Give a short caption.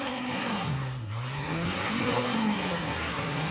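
Car doing a burnout: the engine is revved hard.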